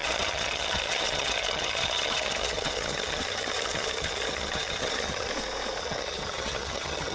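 Sanki Kogyo Escon Mini chain-driven belt conveyor running: a steady motor whine over fast, irregular light ticking.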